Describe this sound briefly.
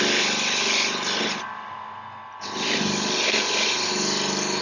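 Steel knife blade pressed against a spinning buffing wheel on a polishing motor, a rushing, scraping hiss over the motor's steady hum. The polishing comes in two passes.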